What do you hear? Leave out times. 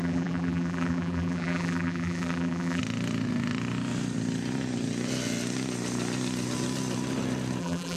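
Engines of vintage motocross sidecar outfits racing on a dirt track: a steady engine drone whose pitch shifts as the revs change.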